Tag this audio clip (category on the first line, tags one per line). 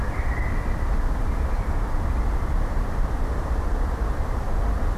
Soundscapes > Nature
alice-holt-forest
field-recording
nature
phenological-recording
raspberry-pi
soundscape